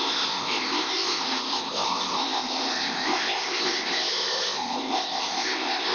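Several nitro RC buggies racing, their small two-stroke glow engines revving up and dropping off over one another, pitches rising and falling continuously.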